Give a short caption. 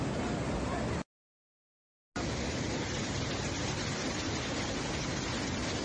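Muddy flash-flood water rushing and churning, a loud steady wash of noise.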